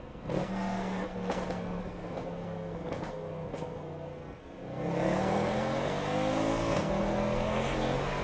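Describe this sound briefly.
2012 Mercedes C63 AMG's 6.2-litre naturally aspirated M156 V8, its exhaust fitted with a Milltek secondary cat delete and resonator delete, running under way.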